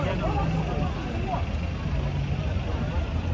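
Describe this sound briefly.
Busy city street ambience.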